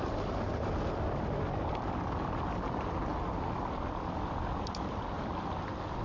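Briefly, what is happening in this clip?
Steady city-street ambience with wind buffeting the camera microphone: an even rumble and hiss.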